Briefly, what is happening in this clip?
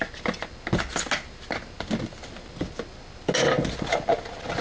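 Thin wooden birdhouse-kit panels being handled and set down on a wooden workbench and cardboard box: scattered light clacks and taps.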